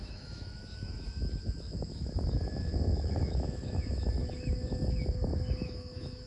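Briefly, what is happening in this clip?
Wind gusting on the microphone, with a steady high insect trill and a few short chirps.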